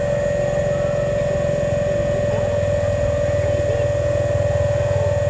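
Steady whine of a scale RC hydraulic excavator's pump motor running, holding one even pitch over a low rumble.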